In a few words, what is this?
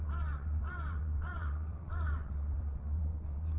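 bird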